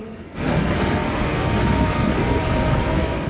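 Outdoor ambient noise, a steady rush with a faint high tone running through it. It starts about half a second in and cuts off just before the end.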